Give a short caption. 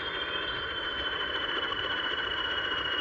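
O gauge model train running on garden track: the locomotive's motor and gears whine over the rumble of the wheels on the rails.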